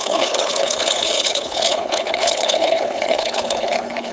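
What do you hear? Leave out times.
Child's bicycle with training wheels rolling over concrete, its small wheels giving a steady whirring rattle.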